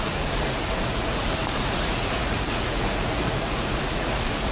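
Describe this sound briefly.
Forest ambience with insects giving a steady, high-pitched trill over a faint hiss.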